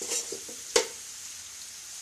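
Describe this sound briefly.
Sliced cardoncelli (king oyster) mushrooms sizzling steadily in hot olive oil in a frying pan, just added and starting to brown.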